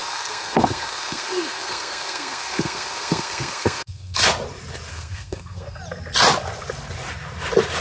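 Stream water running steadily, with one heavy thud a little under half a second in as a plank is dropped across the gap in the embankment. After a cut, shovels scrape and scoop through a pile of sand and cement mix in a few short strokes.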